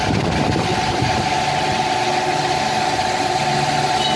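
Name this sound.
hum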